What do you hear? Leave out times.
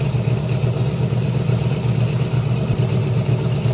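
Engine of a heavy machine running steadily at a low, even pitch, with no change in speed.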